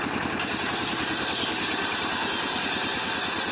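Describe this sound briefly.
Single-cylinder stationary diesel engine running steadily with a fast, even beat, belt-driving a circular saw blade that rips a mahogany plank with a high, hissing cut.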